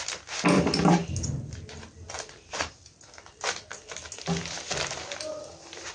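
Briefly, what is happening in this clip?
The taped wrapping of a rolled parcel being cut with scissors and picked and torn open by hand: on-and-off crinkling and tearing of paper and packing tape, with a few louder knocks.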